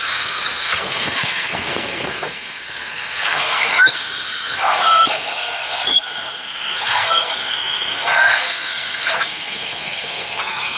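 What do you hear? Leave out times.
Compressed air hissing as it blows water out of the head bolt holes in a Chevy 5.3 LS engine block. The hiss runs loud with brief dips and a few sharper spurts.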